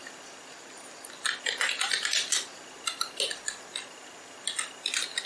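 Typing on a computer keyboard: three short runs of quick key clicks, starting about a second in, around two and a half seconds in, and near the end.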